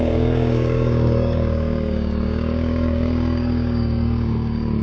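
Quad-bike (ATV) engine running at low, fairly steady revs, easing off right at the start and holding there.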